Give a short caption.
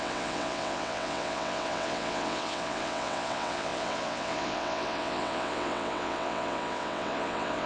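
Fire engine's motor and pump running hard: a steady, loud mechanical drone with a constant whine over a hiss.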